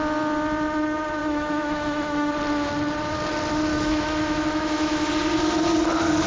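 Makerfire Falcon FPV300 racing quadcopter in flight, its motors and propellers giving a steady whine. A rushing hiss builds and the sound grows a little louder near the end.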